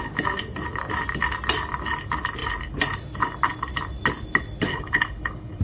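Metal spoon clicking and scraping against a nonstick frying pan as walnut halves are stirred and tossed while they fry lightly in a little oil. The clatter is quick and irregular, and it eases off near the end.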